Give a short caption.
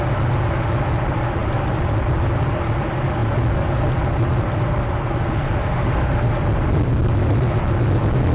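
Steady, loud, low rumble of wind buffeting the microphone of an outdoor nest camera, with a faint hum above it.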